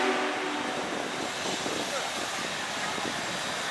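Chime steam whistle of Union Pacific 4014 'Big Boy' sounding a chord for about a second, then giving way to a steady wash of train noise and crowd chatter.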